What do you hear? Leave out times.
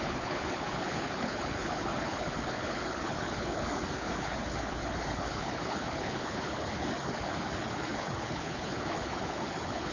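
Fast-flowing mountain river rushing over rocks and rapids: a steady noise of white water.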